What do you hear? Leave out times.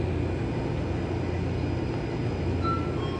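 Steady low mechanical hum of a convenience store's background noise.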